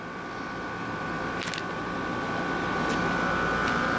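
Steady background hum and hiss with a faint, steady high whine, slowly getting a little louder, and a single sharp click about one and a half seconds in.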